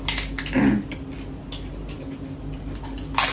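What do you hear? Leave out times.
Close-miked eating by hand.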